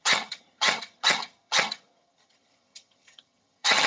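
Bolt BR4 Elite Force electric airsoft rifle with the Bolt Recoil Shock System, fired in single shots. There are four sharp shots in under two seconds, each with the gearbox cycling and the recoil weight kicking. A few faint clicks follow, then another shot near the end.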